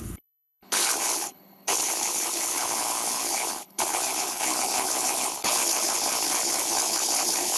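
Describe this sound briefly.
Scattered light clicks and taps of kitchen handling over a low hum.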